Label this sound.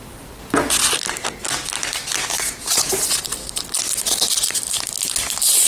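card pack wrapper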